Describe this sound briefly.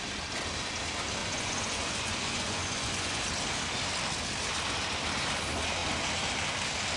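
Freight cars of a long mixed freight train rolling past: a steady rumble of steel wheels on rail with a run of clicks and clatter from the wheels and couplings.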